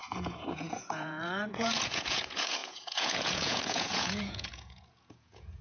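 Plastic bag of potting soil crinkling and rustling as soil is poured from it into a pot, in two spells of about a second and a half each. A short wavering vocal sound comes just before.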